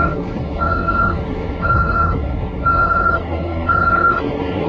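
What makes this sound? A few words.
backhoe loader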